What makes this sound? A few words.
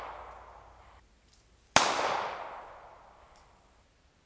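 pistol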